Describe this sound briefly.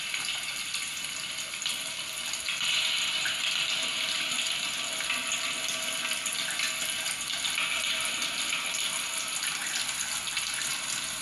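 Live experimental sound performance of amplified kitchen objects: a dense, water-like hiss full of fine crackles, as made with popping candy, a straw, a knife and modified kitchen tools.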